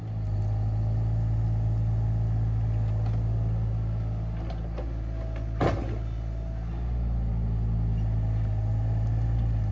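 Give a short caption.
SANY SY35U mini excavator's diesel engine running steadily with a hydraulic whine that comes and goes as the bucket digs and scrapes dirt.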